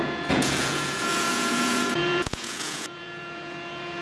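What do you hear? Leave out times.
Arc welding on the corrugated steel wall of a shipping container: a steady crackling sizzle as old screw and drill holes are welded shut to make the container waterproof.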